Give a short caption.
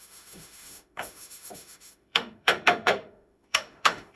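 Sandpaper on a block rubbed back and forth by hand over the built-up finish of a wooden piano case, levelling out low spots.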